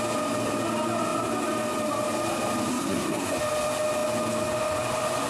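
Automatic carpet washing machine running steadily, its electric motors and scrubbing brush heads working a wet, foamy carpet on the conveyor. The sound is a continuous whine over even mechanical noise.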